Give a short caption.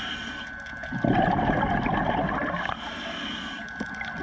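Scuba diver breathing through a regulator underwater.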